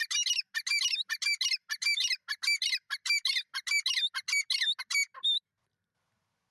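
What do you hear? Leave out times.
Grey francolin calling.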